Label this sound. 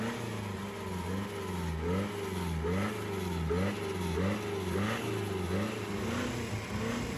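diesel engine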